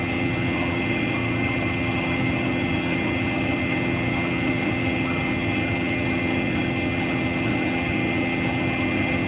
In an underground mine, a power plant alimenting two big pumps.
France, 22 November 2015